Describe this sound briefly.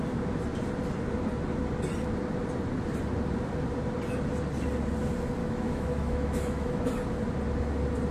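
Moskva-2024 metro train heard from inside the car as it pulls out of a station: a steady electrical hum over running rumble.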